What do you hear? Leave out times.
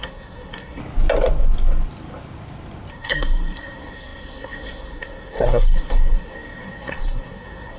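Metal tongs clicking and clattering against a portable grill's grate and a plate in four short bursts as grilled chicken pieces are lifted off.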